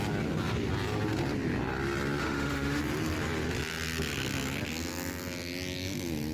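250cc four-stroke motocross bikes running on the track, their engine pitch rising and falling as the riders open and close the throttle.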